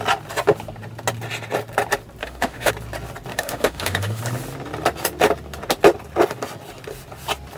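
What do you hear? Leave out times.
A cardboard shipping box being handled and opened by hand: a string of irregular knocks, taps and scrapes on the cardboard.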